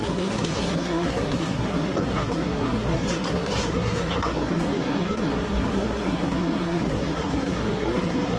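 A few light clicks and crinkles as a small brass alcohol burner is unwrapped from its plastic and handled, over a steady background hum.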